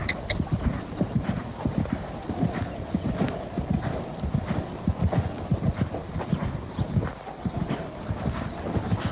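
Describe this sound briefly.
Hooves of a KWPN gelding thudding on sand arena footing at the canter.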